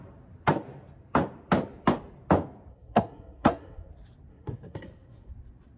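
Rubber mallet knocking together the parts of a plastic shelving unit: eight sharp blows over about four seconds, then a lighter one about a second later.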